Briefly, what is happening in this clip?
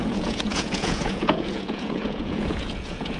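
Orbea Laufey hardtail mountain bike ridden fast down dry dirt singletrack: tyres rolling over the trail and the bike rattling and knocking over bumps.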